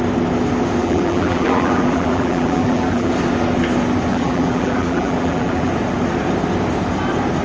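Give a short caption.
Truck-mounted mobile crane's diesel engine running steadily with a constant low hum while it lifts an overhead-crane bridge girder.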